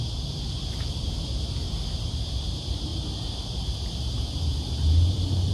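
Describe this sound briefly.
Steady, high-pitched chorus of insects, unbroken throughout, over a low rumble.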